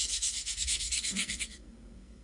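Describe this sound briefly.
Fine-grit sanding pad rubbing a small plastic model-kit part in quick, short back-and-forth strokes, smoothing it before priming. Quiet, in two spells.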